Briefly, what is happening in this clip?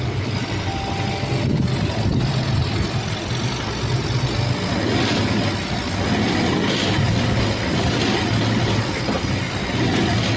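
Small air-cooled single-cylinder motorcycle engine running at idle with its bodywork off.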